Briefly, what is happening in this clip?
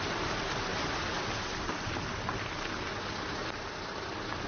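Steady rain falling, with a vehicle engine running underneath, most likely the parked fire engine.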